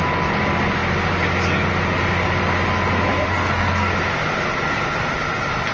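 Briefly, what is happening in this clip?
Onboard running sound of a KiHa 75 diesel railcar: steady rolling and wheel noise, with a faint steady whine.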